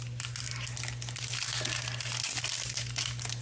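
Foil Pokémon booster pack wrapper crinkling and tearing as it is pulled open by hand: a dense run of sharp crinkles and crackles, busiest in the middle with one loudest snap about two and a half seconds in.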